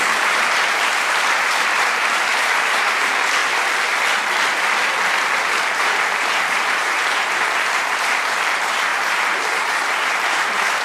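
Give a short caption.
Audience applauding steadily and continuously.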